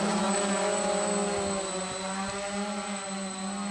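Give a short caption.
Small quadcopter drone's motors and propellers whining in flight, the pitch wavering up and down with the throttle.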